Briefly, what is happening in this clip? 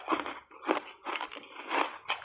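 Chewing reshaped ice coated in matcha and milk powder, close-miked.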